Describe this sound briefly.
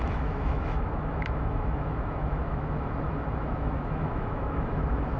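Steady low rumble of road and engine noise from a moving car, heard from inside the cabin.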